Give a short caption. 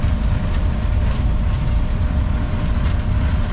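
General Electric GEU-40 diesel-electric locomotive running at speed, a steady loud rumble of engine and wheels on the rails, heaviest in the low end.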